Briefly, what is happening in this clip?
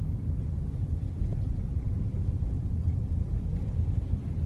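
Vehicle cabin rumble while driving on a dirt road: steady low engine and tyre noise heard from inside the cab, with a few faint ticks.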